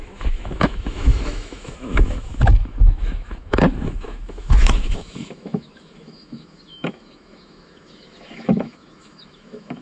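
Wind and handling rumble on the microphone with several sharp knocks through the first half. It then drops suddenly to a quiet pasture with faint bird chirps and a couple of soft knocks as a pipe is handled at a concrete water tank.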